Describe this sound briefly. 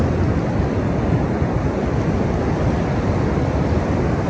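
Ocean surf breaking and washing up a beach.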